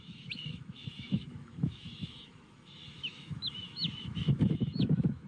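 Baby chick peeping: short, high, hooked chirps, one after another, over a steady high chirring in the background. About four seconds in, a louder spell of low, rough noise lasts about a second.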